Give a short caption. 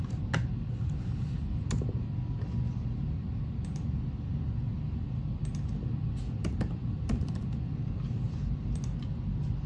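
Keys tapped on an HP laptop keyboard: scattered single clicks.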